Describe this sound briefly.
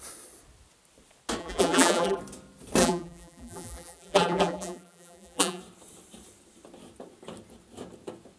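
Top lid of a tumble dryer being set down on the dryer's sheet-metal cabinet and pushed into place: a series of knocks, clatters and scrapes.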